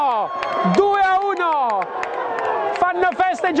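A man's voice shouting two long cries that fall in pitch, over crowd cheering, in celebration of a late goal in a football match.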